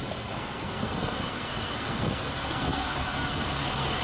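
Type 3 wildland fire engine's truck engine idling steadily, a low even drone, with the pump not yet throttled up.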